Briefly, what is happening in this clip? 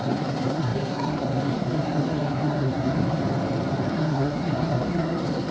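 Laser engraver running while it engraves a small disc: a steady mechanical hum and whir that holds at one level throughout.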